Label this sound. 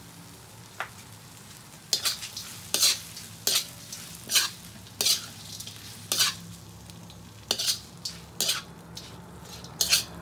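frying food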